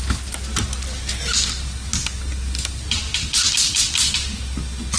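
Airsoft guns firing: an irregular run of sharp clicks, several close together in places, over a steady low rumble.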